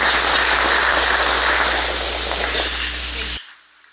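Steady hiss with a low electrical hum from an open microphone or audio feed, with a cough just at the start. It cuts off suddenly to silence about three and a half seconds in.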